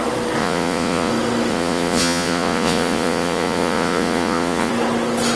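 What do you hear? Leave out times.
Dell Inspiron 531 desktop tower just powered on, its cooling fans running with a steady low hum.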